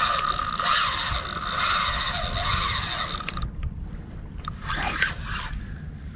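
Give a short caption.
Spinning reel being worked against a hooked snook.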